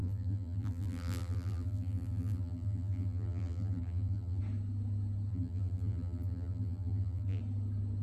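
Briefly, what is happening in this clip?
A steady low hum runs throughout.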